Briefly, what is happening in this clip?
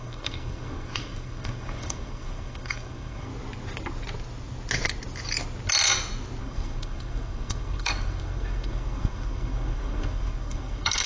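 Plastic casing of an Emtec USB flash drive being pried open with a small screwdriver.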